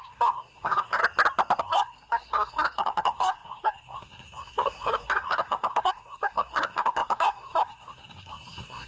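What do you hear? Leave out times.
White-breasted waterhens calling: long phrases of rapid, pulsed croaking that rise and fall.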